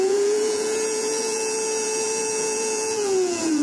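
Silver Crest blender's motor running with no jar fitted, spinning up quickly to a steady high whine at a middle speed setting, then winding down with a steadily falling pitch about three seconds in as it is switched off. This is a test run of the returned unit's motor.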